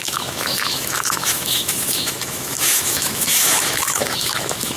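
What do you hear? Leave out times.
A dog crunching and chewing peanuts in the shell, cracking the shells open with its teeth.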